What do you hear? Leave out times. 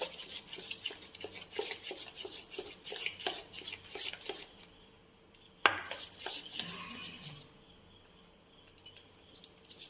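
Steel spoon beating semolina batter in a stainless steel bowl, clinking and scraping against the metal in quick repeated strokes.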